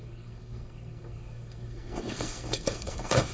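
Hands handling a cardboard shipping box: rustling cardboard from about halfway, then two sharp knocks near the end, the loudest sounds, over a faint steady low hum.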